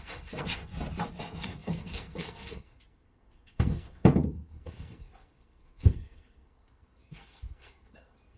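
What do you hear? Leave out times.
Several sharp knocks on wood.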